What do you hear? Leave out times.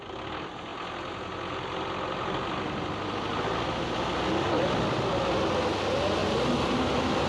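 Belarus tractor's diesel engine running under load while dragging a rear levelling blade through flooded, muddy ground, with water churning around the tyres.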